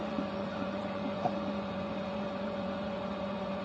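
Steady electrical hum, with two faint clicks about half a second and one and a half seconds in.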